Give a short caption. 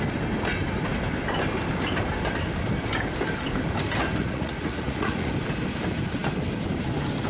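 A steam goods train passes: a small saddle-tank locomotive hauling a rake of four-wheeled mineral wagons.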